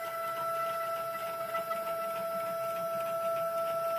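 Stepper motors of a Genmitsu PROVerXL 4030 desktop CNC router moving the head along its rails: a steady high whine with two clear tones.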